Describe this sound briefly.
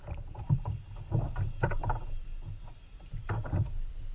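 Irregular water splashes and knocks on a fishing kayak, coming in three louder clusters.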